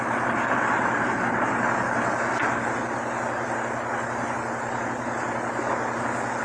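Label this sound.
car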